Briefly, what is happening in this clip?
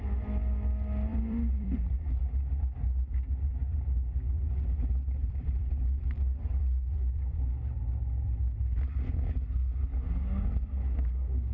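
Peugeot 205 XS's four-cylinder petrol engine driven hard, heard from inside the car.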